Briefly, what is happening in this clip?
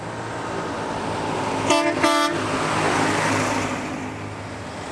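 Diesel farm tractors, among them an MB trac and a Fendt, driving past one after another with their engines running.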